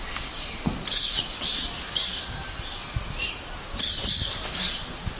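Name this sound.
bird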